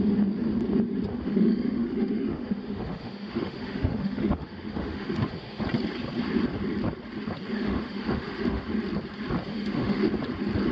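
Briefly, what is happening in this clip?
Wind buffeting the microphone of a handlebar-mounted camera on a moving bicycle, with a continuous rumble and rattle from the tyres on the paved path.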